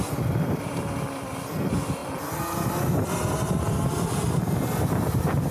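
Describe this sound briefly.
Whine of the Sotion aftermarket electric motor on a Surron electric dirt bike under riding load, its pitch rising and falling with speed.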